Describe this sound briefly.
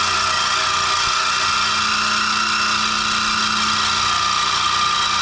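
Cordless DeWalt reciprocating saw cutting through a steel bracket under the truck, its motor whine and the blade rasping through the metal running steadily.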